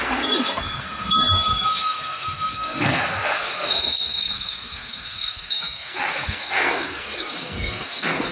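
Small metal bells on a temple elephant's neck chain jingling as the elephant moves, ringing most clearly about a second in and again around three and a half to four and a half seconds in.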